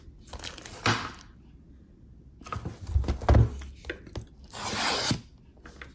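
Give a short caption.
Packaging of a basketball trading card box being torn open and handled. Scattered sharp taps and knocks.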